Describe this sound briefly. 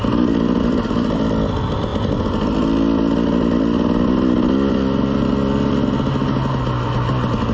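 Dirt bike engine running at low trail speed, its pitch rising and falling with the throttle.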